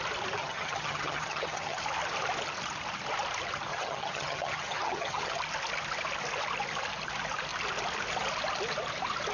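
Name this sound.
stream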